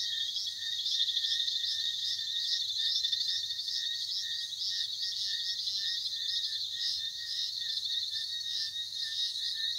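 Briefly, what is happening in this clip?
Evening insect chorus: a dense high trill pulsing rapidly without a break.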